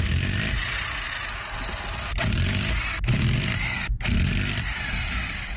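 Corded electric impact wrench hammering as it removes the wheel's lug nuts. It runs in a few bursts with brief stops between them in the second half.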